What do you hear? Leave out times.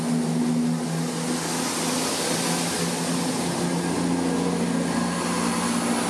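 CrossCountry Class 170 Turbostar diesel multiple unit moving past close by, its underfloor diesel engines running with a steady drone under a high hiss.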